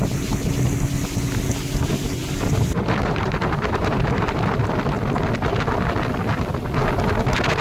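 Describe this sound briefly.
Motorboat engine running steadily at speed, a low even hum under water rushing past the hull and heavy wind buffeting the microphone.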